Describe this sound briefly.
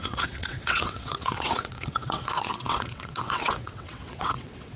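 A plastic bottle of slime: a few sharp clicks as the cap is worked off.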